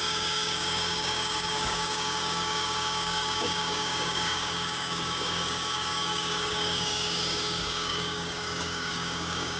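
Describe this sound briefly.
Electric gyro of a Sfena artificial horizon spinning, a steady whine made of several held pitches.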